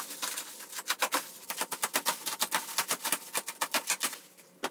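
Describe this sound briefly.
Polyethylene wrapping film crackling and rustling as it is pulled and torn off a new dust collector.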